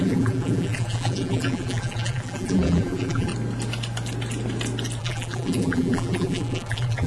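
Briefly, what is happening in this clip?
Badgers crunching nuts: a running patter of small sharp cracks and clicks.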